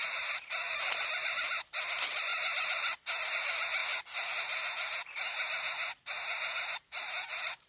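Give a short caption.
Coucal nestlings hissing and rasping in a fast, steady series of harsh noisy calls. The chicks are begging at the nest while one struggles to swallow its food.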